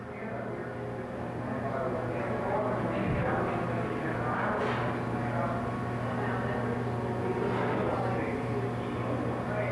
Bell Tower from inside Ettinger Hall